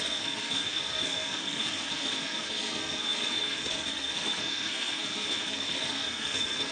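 Metal lathe turning a large 1.4301 (304) stainless steel pipe, the cutting tool taking a continuous cut along the surface. A steady machine noise with a constant high whine over it, unchanging throughout.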